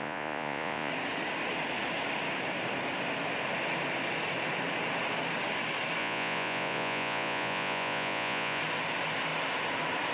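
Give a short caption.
Twin CFM56 turbofans of a taxiing Airbus A319 at low taxi power.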